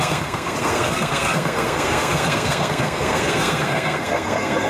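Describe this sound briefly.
Freight train boxcars rolling past: a steady rumble of steel wheels on the rails with the clickety-clack of wheels crossing rail joints.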